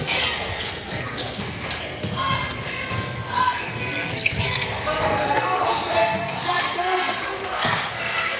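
A basketball being dribbled and bounced on a hardwood gym floor, a string of sharp thuds about one to two a second, echoing in a large hall. Spectators' voices talk underneath.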